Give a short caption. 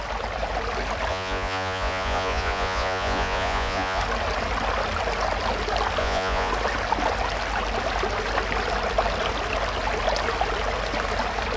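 Steady bubbling and water noise from an aquarium's aeration, a stream of air bubbles rising through the tank water.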